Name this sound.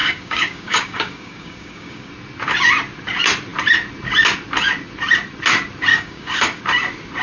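potentiometer dial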